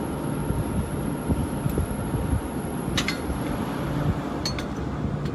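Small bench tablet press being turned over by hand at its flywheel, its metal parts giving a few light metallic clinks, the loudest about two and a half seconds in, over a steady background drone.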